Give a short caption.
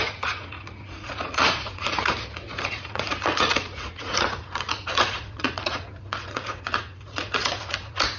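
Hands handling plastic blister and box packaging of stationery sets: crinkling and rustling plastic with scattered sharp clicks and taps. A low steady hum runs underneath.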